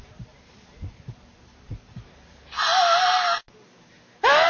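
A few dull low thumps, then two loud shrill screams: the first cuts off abruptly, the second starts with a rising pitch and holds near the end.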